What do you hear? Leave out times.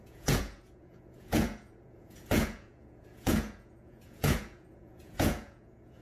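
Rattan SCA practice sword striking a padded Everlast freestanding punching bag, used as a pell.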